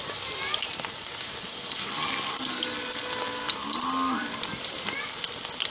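Bottle-gourd koftas deep-frying in hot oil in an aluminium kadhai: a steady sizzle with scattered sharp pops and crackles.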